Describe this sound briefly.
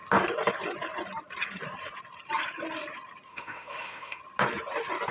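Metal ladle stirring chicken curry in a metal pot and knocking against its sides.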